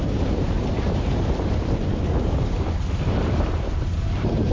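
Wind buffeting the microphone over the low, steady running of a sightseeing boat under way on the lake.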